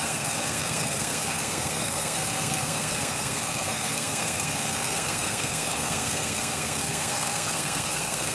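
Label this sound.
drag car engine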